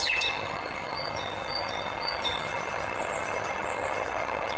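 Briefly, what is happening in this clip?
Several songbirds singing.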